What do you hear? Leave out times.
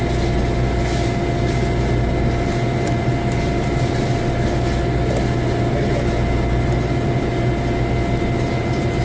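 Steady machine hum with a low rumble and several constant tones.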